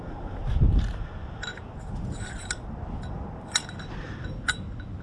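Metal hand tools and loose motorcycle parts clinking and scraping as they are handled and set down on asphalt, with about half a dozen sharp clinks spread through the second half. There is a dull low thump about half a second in.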